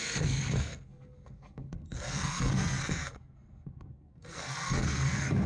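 Cordless drill boring small holes through a plastic storage-bin lid in three short bursts, each about a second long, the motor rising in pitch as it spins up and falling as it slows.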